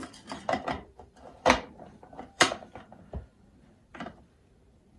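Irregular clicks, knocks and scrapes of plastic water-filter housings being handled and fitted back in place during a cartridge change, with a few sharper knocks about a second apart.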